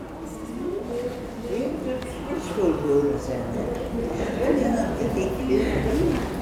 Leuven, Belgique - Old passers in the street
Old persons walking in a cobblestones street, distant sound of a quiet park.
Leuven, Belgium